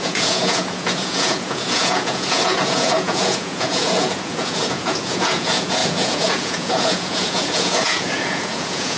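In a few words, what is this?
palette knife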